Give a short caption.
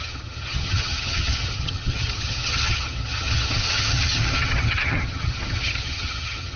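Skis sliding and scraping over packed, chopped-up snow on a downhill run, the hiss of the edges swelling with each turn, over a steady rumble of wind on the microphone.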